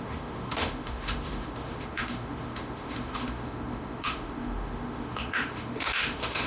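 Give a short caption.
Scattered clicks, taps and crinkles of a clear plastic CPU tray and its round tin case being handled on a desk.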